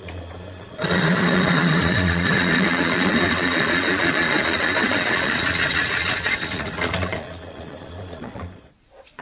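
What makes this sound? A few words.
drill press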